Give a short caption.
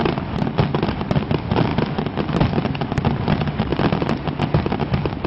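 Fireworks display going off without a break: a dense, continuous stream of bangs and crackling at a steady level.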